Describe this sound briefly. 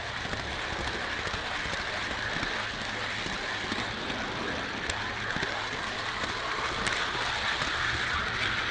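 Steady running noise of an MTH R40 model subway train's motors and wheels on the track, heard from a camera riding on the front of the train, with a few sharp clicks.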